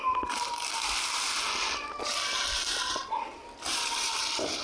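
Hand hoe chopping and scraping through grass, weeds and dry soil: three rough stretches of rustling, tearing strokes.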